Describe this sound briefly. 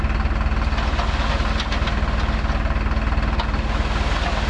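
Sand truck's engine running steadily.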